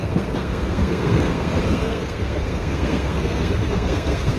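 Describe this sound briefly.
Wind buffeting the microphone with a steady low rumble, over sea waves washing against a rocky shore.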